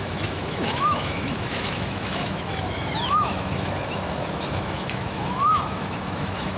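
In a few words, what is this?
animal call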